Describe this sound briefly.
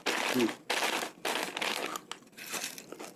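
Crispy fried macaroni snack crackling and rustling as fingers scoop a handful from a plate, with crunchy chewing, in uneven noisy bursts.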